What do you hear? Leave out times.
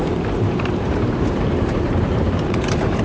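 Automatic car wash heard from inside the car: water spray drumming on the windshield and body, with a steady low hum underneath.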